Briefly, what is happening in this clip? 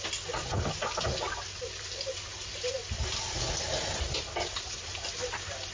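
Sliced food frying faintly in a nonstick frying pan on a gas stove.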